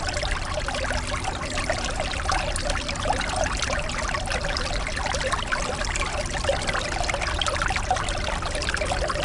Mont-Saint-Guibert, Belgique - Ornoy stream
The Ornoy stream, a very small river coming from the fields.
Mont-Saint-Guibert, Belgium, 3 June 2016, 19:40